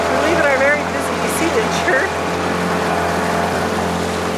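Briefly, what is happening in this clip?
Outboard motor on an inflatable dinghy running steadily under way, with the hiss of water along the hull.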